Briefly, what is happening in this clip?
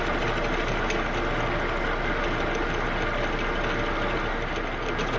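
Metal lathe running steadily while a carbide insert takes a light, hand-fed pass across a hardened steel part (about 55–60 Rockwell).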